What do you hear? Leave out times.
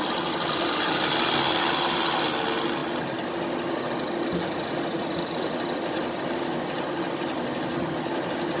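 A powered rotary burr cutting into the cast-iron combustion chamber of a Ford Kent cylinder head, porting the chamber. The tool's motor runs with a steady hum.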